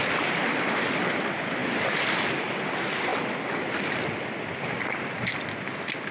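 Rushing river water, a steady wash of noise that eases a little after a few seconds, with a few short sharp knocks near the end.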